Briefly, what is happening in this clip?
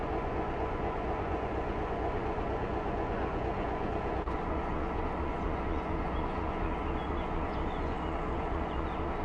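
SŽ 664 diesel-electric locomotive's engine running steadily with a low, even throb.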